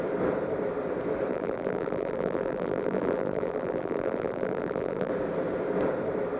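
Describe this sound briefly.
Steam locomotive Flying Scotsman with a steady, loud rush of escaping steam.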